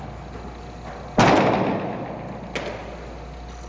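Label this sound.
baseball impact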